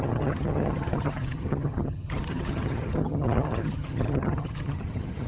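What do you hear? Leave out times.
Wind buffeting the action camera's microphone and the knobby tyres of a Specialized Stumpjumper alloy 29er mountain bike rolling fast over a packed-dirt trail. The bike rattles and knocks continually over bumps.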